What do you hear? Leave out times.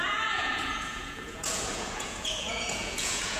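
Badminton being played in a large gym: sharp racket strikes on the shuttlecock at irregular intervals, with people talking around the courts throughout.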